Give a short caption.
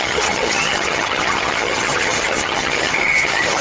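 Steady rushing of running water, like a stream.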